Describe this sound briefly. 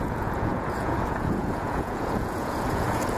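Wind buffeting the microphone: a steady rushing noise.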